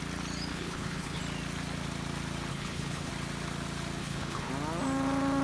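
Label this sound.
cow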